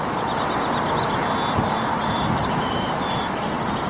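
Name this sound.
birds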